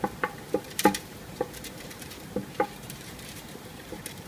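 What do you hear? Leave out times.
Hedgehog walking in a plastic exercise wheel.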